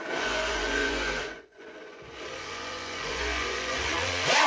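Milwaukee drill motor, gearbox removed and run straight from the armature, spinning a 3D-printed jet-pump impeller with its intake in water. There is a short high-speed run that stops after about a second and a half, then a longer run that wavers in pitch, with a loud rushing burst near the end. It is a test of whether the pump primes itself.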